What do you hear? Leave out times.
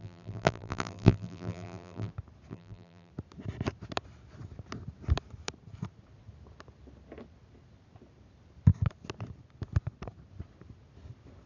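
Handling noise: scattered sharp clicks and knocks as a plastic toy RC truck is moved about by hand close to the microphone.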